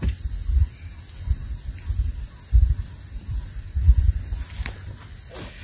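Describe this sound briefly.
Insects, likely crickets, trilling steadily as one continuous high-pitched tone. Scattered soft thuds and a few sharp clicks can be heard over it.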